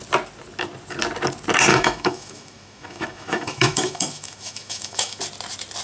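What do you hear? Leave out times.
Small metal parts and hand tools of a pneumatic pruning scissors being handled on a workbench.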